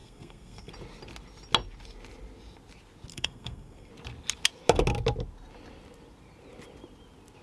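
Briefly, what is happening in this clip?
Hand-tool work on metal parts in a workshop.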